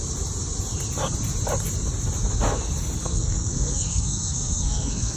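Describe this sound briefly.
Steady, high-pitched chorus of insects over a low rumble.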